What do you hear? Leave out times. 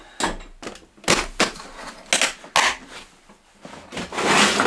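Cameras and camera gear being set down into wooden OSB drawers and the drawers slid in and out: a string of irregular knocks, thunks and short scrapes of wood and equipment.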